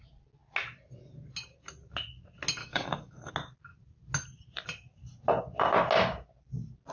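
Light knocks and clinks of wooden blocks and tools being handled on a workbench around a metal bench vise. Single taps come first, then a quick cluster of louder knocks about five and a half seconds in.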